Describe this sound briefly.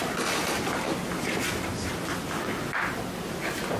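Dog chewing and tearing at a cardboard beer box: irregular scrapes, rustles and small rips.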